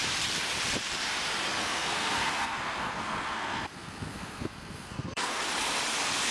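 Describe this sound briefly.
Town-centre road traffic on wet roads: double-decker buses and cars driving past, with tyre hiss and engine rumble. The sound jumps abruptly several times where short clips are cut together.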